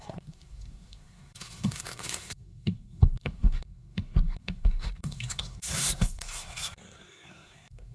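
A spatula stirring and scraping thick pistachio paste in a plastic cup, then a knife slicing a block of butter on a plastic cutting board, the blade knocking on the board several times.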